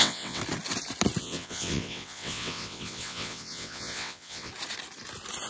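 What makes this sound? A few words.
footsteps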